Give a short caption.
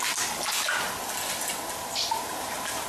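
A large hooked fish thrashing at the surface of deep water: a series of short, irregular splashes and drips.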